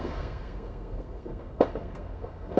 East Garfield Park, Chicago, July 4th fireworks - July 4th fireworks
fireworks, July 4th, illegal, celebration, explosive, Chicago
IL, USA, 4 July 2010, 20:54